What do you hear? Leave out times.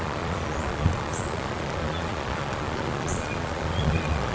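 Outdoor ambience of wind buffeting the microphone and leaves rustling.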